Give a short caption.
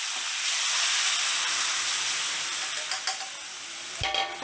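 Mung dal with bottle gourd poured into hot mustard-oil tempering in a kadai, sizzling loudly in a cloud of steam.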